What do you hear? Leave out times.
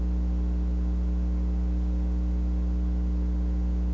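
Steady low electrical mains hum with a stack of higher overtones.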